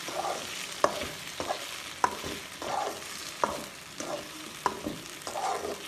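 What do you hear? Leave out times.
Egg frying with cubes of idli in a pan, a steady sizzle.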